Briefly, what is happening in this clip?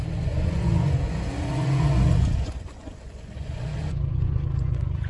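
Car engine running at low speed, its pitch rising and falling, as a tyre rolls slowly onto a row of soap bars and presses them down.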